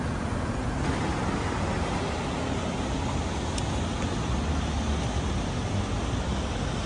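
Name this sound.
traffic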